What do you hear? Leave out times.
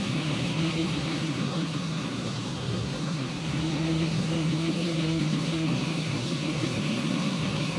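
Bridge-mounted circular diamond saw cutting a rough stone block under water spray: a steady motor hum under an even hiss of the blade and coolant water.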